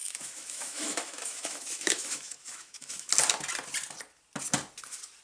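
Packaging being handled: crinkling and rustling, broken by several light knocks and clatters of parts, the sharpest about four and a half seconds in.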